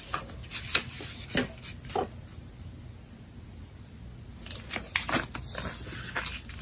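A sheet of printer paper being folded and creased by hand, with scattered short rustles and crinkles and a quieter pause in the middle.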